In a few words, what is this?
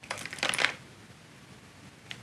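rice pouring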